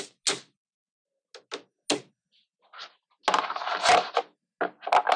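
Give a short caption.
Small magnetic balls clicking as they snap together, in sharp separate clicks.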